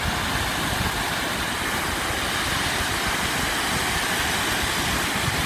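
Ocean surf breaking on a sandy beach: a steady, even rushing noise of waves.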